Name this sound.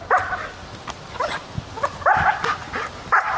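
dog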